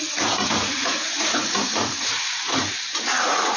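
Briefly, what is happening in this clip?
Steel spatula stirring and scraping vegetables frying in ghee in a pan: a steady sizzle broken by irregular scrapes and knocks of the spatula against the pan.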